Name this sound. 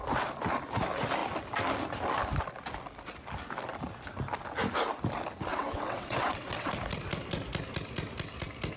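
paintball marker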